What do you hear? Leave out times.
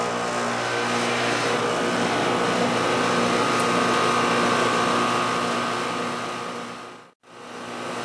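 Trane central air conditioner's outdoor condensing unit running, with a steady hum from the compressor and condenser fan. It is running properly on a newly fitted run capacitor.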